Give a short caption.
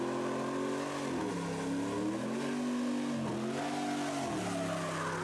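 Pickup truck engine revved hard and repeatedly during a burnout.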